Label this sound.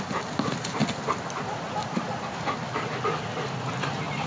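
dog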